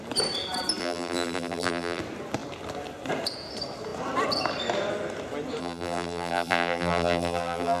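Trainers squeaking and thudding on a sports hall's court floor as players run and cut, with short high squeaks scattered through, and indistinct voices echoing in the large hall.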